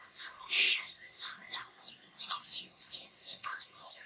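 Small birds chirping again and again in the background, many short falling chirps. About a second in there is a louder, short slurp as hot soup is sipped from a ladle.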